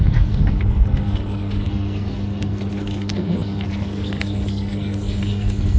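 Cats crunching dry kibble: irregular, rapid crunchy clicks, over a steady low hum.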